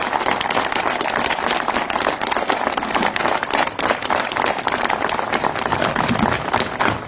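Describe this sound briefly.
A crowd applauding: many people clapping at once in a dense, steady patter.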